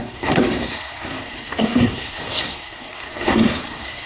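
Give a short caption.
Radish-stuffed paratha frying in ghee on a non-stick pan, with a steady sizzle, broken by about ten irregular clacks and scrapes of metal tongs as it is turned and pressed against the pan.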